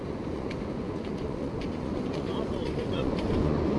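Steady wind rumbling on the microphone over the continuous wash of breaking surf.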